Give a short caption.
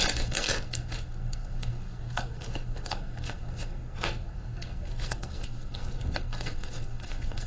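2020-21 Upper Deck Series 1 hockey card packs being torn open and their wrappers crinkled by hand, in three spells.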